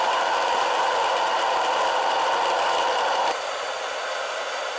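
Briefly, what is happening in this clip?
Komo Fidibus electric stone mill running steadily as its millstones grind wheat into flour.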